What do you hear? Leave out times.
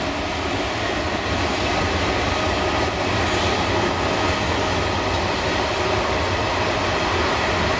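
Electric train passing close by, a steady loud noise of wheels on rails.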